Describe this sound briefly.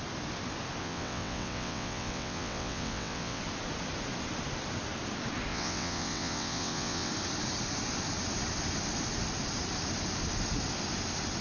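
Mountain stream rushing over rocks.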